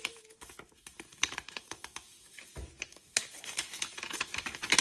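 A folded paper instruction leaflet rustling as it is handled and unfolded, in a string of short, light ticks that come thickest near the end.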